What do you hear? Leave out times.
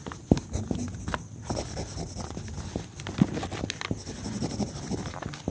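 Black fine-tip pen scratching on paper in short, quick strokes, faint, with many small irregular ticks as the nib touches down and lifts.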